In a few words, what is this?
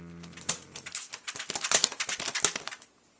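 keyboard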